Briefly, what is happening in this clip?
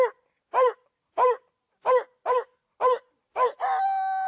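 A young man imitating a dog through cupped hands.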